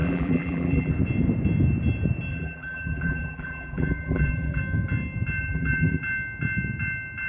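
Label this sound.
crossing bell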